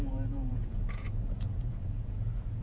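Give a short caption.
Short bits of voices over a steady low rumble from the moving cable car gondola.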